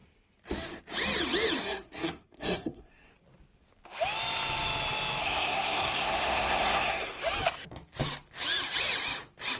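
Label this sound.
cordless drill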